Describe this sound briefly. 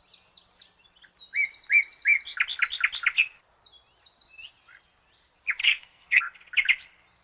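Common nightingale singing: phrases of high chirps and fast trills with short pauses between them.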